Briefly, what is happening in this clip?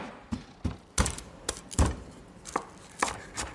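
Kitchen sounds.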